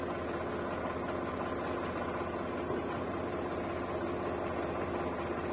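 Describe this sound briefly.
Small electric gear motors of a wired remote-control toy excavator whirring steadily as it works its arm and bucket.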